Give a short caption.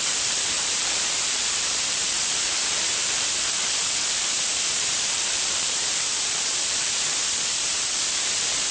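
Steady, loud rush of wind over a camera mounted outside under an aircraft's wing in flight: an even, high hiss with no engine note standing out.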